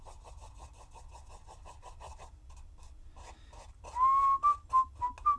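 A wooden stick rapidly scraping and stirring two-part epoxy resin in a plastic cup. About three and a half seconds in, a man whistles a short tune of a few notes.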